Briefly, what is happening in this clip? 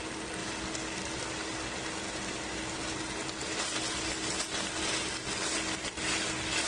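Chicken pieces sizzling in oil in a stainless steel pan over a steady low hum.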